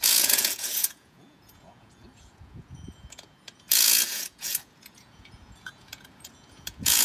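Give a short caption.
Lug nuts on a golf cart's front wheel being undone with a socket wrench.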